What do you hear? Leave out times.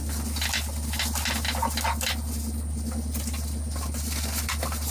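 Shop towel wiping and scrubbing grime off engine-bay parts.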